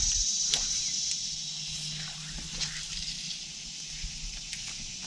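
Insects buzzing in a steady, high chorus that fades somewhat over a few seconds, with a few faint clicks.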